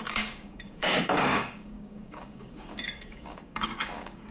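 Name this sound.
metal tools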